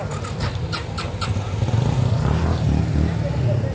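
Runners' shoes slapping on asphalt, about three steps a second, over the low running of a motorcycle engine that grows louder about halfway through, with spectators' voices around.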